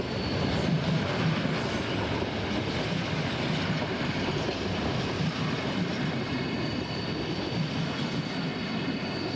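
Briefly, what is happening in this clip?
Freight train wagons rolling past at close range with a dense, steady rumble and clatter over the rail joints.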